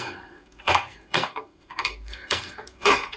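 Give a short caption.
Opened Sony TC-K590 cassette deck's metal chassis being handled and tipped up onto its back: irregular clicks, knocks and light rattles.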